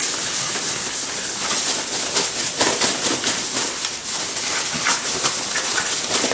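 Paper kitchen towel buffing beeswax furniture polish into a wooden shotgun stock: a steady dry rubbing made of many short back-and-forth strokes.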